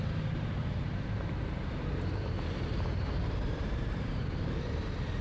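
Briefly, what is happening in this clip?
BMW R1200RT boxer-twin motorcycle engine running at low speed, with road and wind noise, as the bike turns in and rolls slowly.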